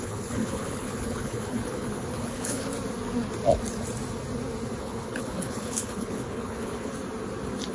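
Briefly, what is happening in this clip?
Honeybee colony buzzing steadily over the open frames of a hive.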